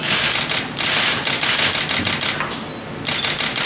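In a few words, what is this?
camera shutter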